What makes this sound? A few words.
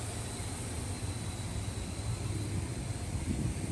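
motor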